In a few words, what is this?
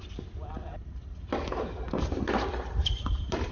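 tennis ball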